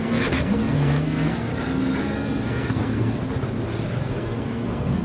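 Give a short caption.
Several jet ski engines racing at once, their overlapping pitches rising and falling as they rev up and ease off.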